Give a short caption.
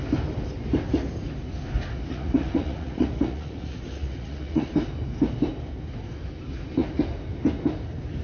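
Container freight train rolling past: a steady low rumble of the wagons with a regular clickety-clack as the wheelsets cross rail joints, the clicks coming in repeating groups.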